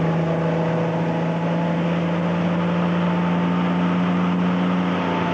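Tow boat's engine running hard under load, pulling two water skiers up out of the water; its note holds steady at high revs over a rush of wind and water.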